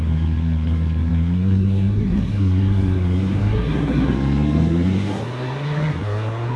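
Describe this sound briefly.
Porsche 991 GT2 RS's twin-turbo 3.8-litre flat-six, loud throughout.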